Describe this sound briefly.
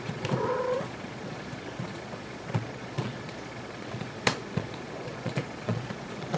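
Cats jostling over a wicker basket.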